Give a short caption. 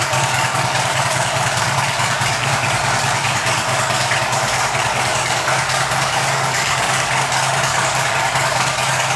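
2007 Harley-Davidson Street Glide's Twin Cam 96 V-twin engine idling steadily.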